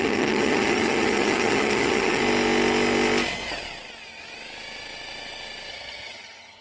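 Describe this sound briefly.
Bosch hammer drill boring into a brick through a Kärcher DDC 50 dust catcher.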